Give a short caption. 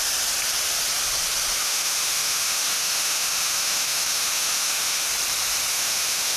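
Steady rushing hiss of a waterfall about 15 to 20 metres high, falling over karst rock into a pool.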